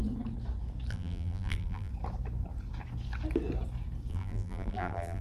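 Close-miked chewing and biting as a man pulls grilled lamb off a kebab skewer with his teeth and chews, with wet mouth clicks and smacks over a low steady hum. A sharp click about three seconds in stands out above the rest.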